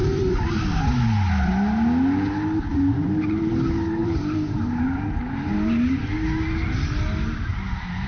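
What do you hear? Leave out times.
Nissan Silvia S15 drift car with a 2JZ-GTE straight-six, driven hard in a drift.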